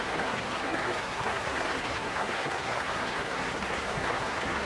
Sur une pierre dans le lit du Sierroz au plus bas.
France métropolitaine, France